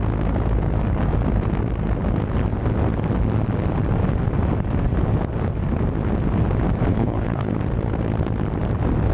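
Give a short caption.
A multirotor drone's electric motors and propellers running steadily in flight, a continuous hum with a slightly shifting pitch, heard through the on-board camera's microphone with wind noise over it.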